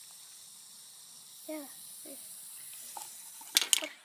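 Baking soda and vinegar fizzing with a steady hiss in a toy toilet experiment, then a quick cluster of sharp knocks near the end from plastic cups being handled.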